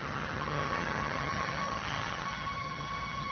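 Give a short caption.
Distant steam locomotive whistle from a rack railway train.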